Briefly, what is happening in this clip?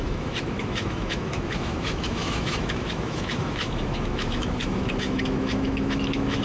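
Close-up chewing of a mouthful of crisp salad with croutons: irregular small crunches and wet mouth clicks.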